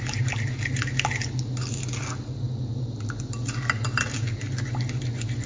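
Purple plastic spoon stirring thick chocolate batter in a bowl, scraping and clicking against the sides in many small irregular ticks, with a steady low hum underneath.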